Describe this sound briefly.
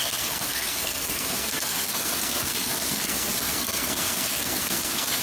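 Steady rain falling on pavement and a swimming pool: an even hiss of drops, unchanging throughout.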